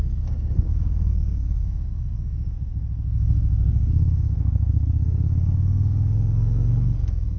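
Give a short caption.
Motorcycle engine running at road speed under a heavy rumble of wind buffeting the microphone.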